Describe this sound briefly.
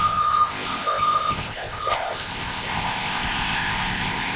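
Crown LPG forklift's reversing beeper sounding in several long, steady high beeps over its running engine.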